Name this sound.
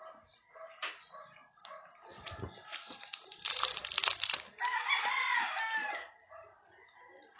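rooster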